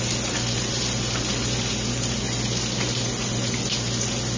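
Salmon croquettes frying in oil over browned onions in a skillet: a steady crackling sizzle.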